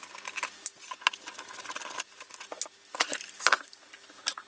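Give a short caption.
Irregular small clicks, scrapes and light metallic rattles of hands working small screws and metal parts of a satellite instrument during disassembly.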